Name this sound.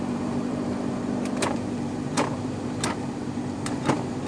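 blower fan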